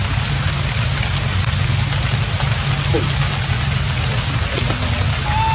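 Steady rain hiss over a low rumble, with a single sharp tick a little under two seconds in and a short, high, steady-pitched call near the end.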